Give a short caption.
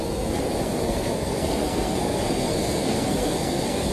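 Steady rush of water pouring over a concrete dam spillway, an even noise at a constant level.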